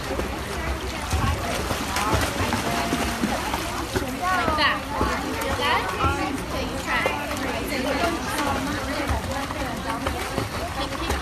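Pool water splashing as a young child kicks and paddles, with indistinct voices, a child's among them, on and off throughout.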